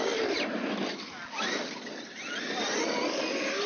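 Traxxas X-Maxx electric R/C monster trucks racing on dirt: the brushless motors whine, rising and falling in pitch as the drivers throttle on and off, with tyres working the dirt.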